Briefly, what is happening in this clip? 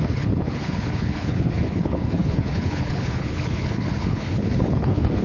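Steady roar of the Grand Cascade de Gavarnie, a waterfall of about 423 m, mixed with wind and spray buffeting the phone's microphone at the foot of the falls.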